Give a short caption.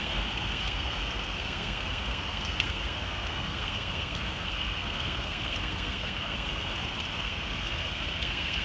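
Steady rain pouring down on the street and parked cars, an even hiss that does not let up.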